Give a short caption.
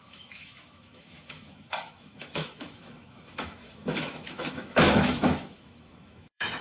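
A string of knocks, bangs and thumps from household objects being bumped and knocked about.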